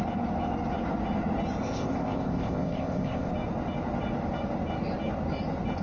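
Toyo Rapid Railway commuter train running through a station: a steady rumble of wheels on rails under a motor whine that slowly falls in pitch as the train slows.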